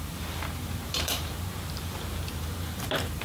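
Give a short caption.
Small sharp clicks and taps from hands handling the opened laptop's plastic parts and ribbon-cable connectors.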